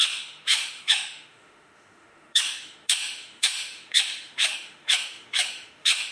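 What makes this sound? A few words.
parakeet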